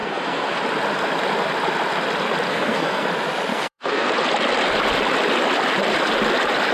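Small rocky stream running over stones in shallow cascades: a steady rush of water, broken by a brief cut to silence about three and a half seconds in, a little louder after it.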